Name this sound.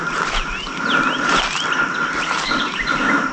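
footsteps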